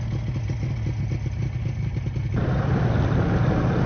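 Snowmobile engine running while riding along a snow trail, a steady drone with a fast rattle over it. A little past halfway the sound changes abruptly to a louder, rushing engine-and-track noise.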